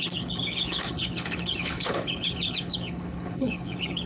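Young chicks about three weeks old peeping: many short, high chirps overlapping, with a few sharp clicks about one and two seconds in and a steady low hum underneath.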